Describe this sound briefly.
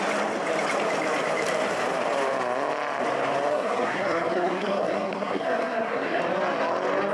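Rallycross Supercars racing past, their engines revving up and down as they accelerate and shift through the corners.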